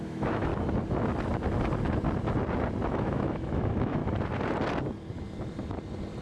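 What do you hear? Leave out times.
A tour boat's motor running steadily as the boat moves along the water, with wind buffeting the microphone.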